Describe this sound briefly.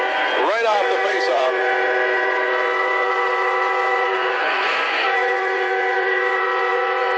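Arena goal horn for a home-team goal, a loud chord of several steady notes blowing in two long blasts.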